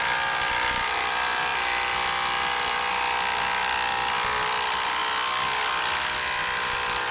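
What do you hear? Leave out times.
Ryobi brushless cordless impact driver hammering steadily without let-up as it drives a long lag into stacked pressure-treated 4x4 and 4x6 timbers, working under heavy sustained load.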